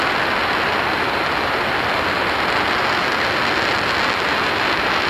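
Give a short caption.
RS-25 liquid-hydrogen/liquid-oxygen rocket engine firing at full run on a test stand.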